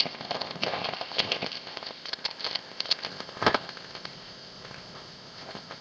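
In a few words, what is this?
candy wrapper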